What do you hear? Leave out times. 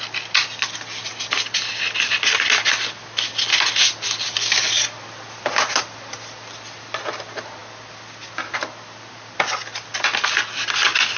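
Paper rustling and sliding as a kraft-paper envelope is handled and stickers are drawn out of it, in three spells of crisp handling noise with short quiet gaps between them.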